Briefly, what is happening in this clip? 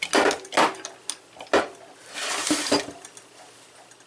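Irregular metallic clicks and clinks from a handheld hydraulic battery-cable crimper being handled and worked, its steel die head and pump handle knocking and clicking, some in quick runs of clicks.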